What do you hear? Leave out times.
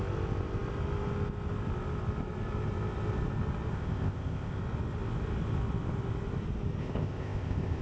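Yamaha motor scooter's engine running at cruising speed, heard under a steady low rush of wind on the microphone.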